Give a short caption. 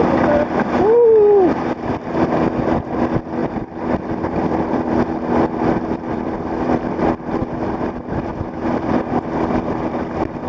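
The motor of the boat towing the kayak runs with a steady hum, over water rushing along the kayak's hull at speed.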